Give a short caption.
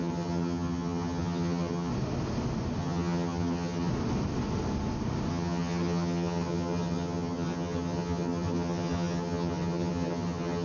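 Steady cabin noise of an Airbus A350-900 taxiing after landing: its Rolls-Royce Trent XWB engines at idle and the cabin air conditioning make a low, even rumble with a faint steady hum.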